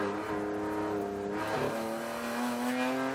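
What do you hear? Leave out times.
BMW M4 GT4 race car's twin-turbo inline-six heard from inside the cockpit at racing speed: the engine note climbs repeatedly under hard acceleration, each climb cut off sharply by a gearshift.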